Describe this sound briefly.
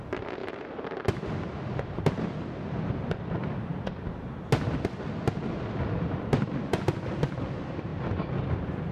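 Aerial fireworks shells bursting.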